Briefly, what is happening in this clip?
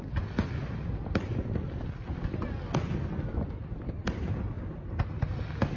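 Fireworks display: aerial shells bursting.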